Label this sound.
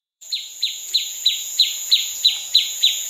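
insects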